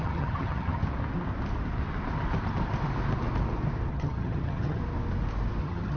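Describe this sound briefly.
Road traffic: cars driving past, their tyre and engine noise swelling and fading over a steady low rumble.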